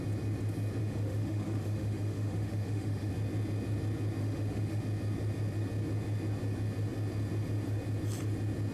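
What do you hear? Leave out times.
Jet engines of a McDonnell Douglas MD-88, its rear-mounted Pratt & Whitney JT8D turbofans, heard from inside the cabin near the tail. They run with a loud low hum and a fast throb.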